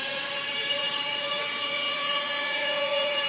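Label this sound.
deburring spindle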